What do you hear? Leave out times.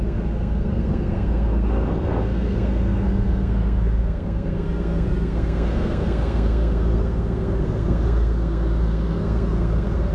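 Passenger ferry's engines droning steadily, with the rush of the churning wake water alongside.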